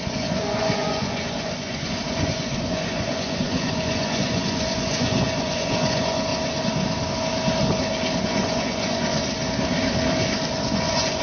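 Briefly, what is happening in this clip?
Diesel-hauled passenger train running at speed, heard at an open coach door: steady rush of wheels on rail and wind.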